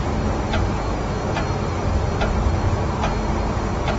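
Slow, steady ticking, a little more than one tick a second, over a faint low hum.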